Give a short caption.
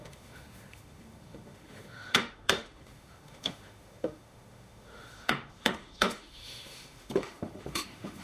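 Steel bevel-edged chisel chopping and breaking out waste wood between bored holes in a mortise in oak. Sharp knocks and clicks come in pairs and short runs, about a dozen in all.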